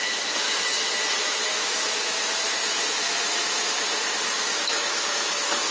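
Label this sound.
electric train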